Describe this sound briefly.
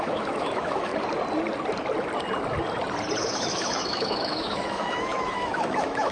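Shallow mountain stream running over rocks, a steady rush of water.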